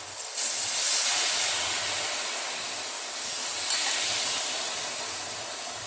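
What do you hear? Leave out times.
Deep-frying sizzle as batter-coated potato balls go into hot oil in a kadhai: a loud bubbling hiss that swells as more balls are added and slowly dies down, with a few sharp clicks.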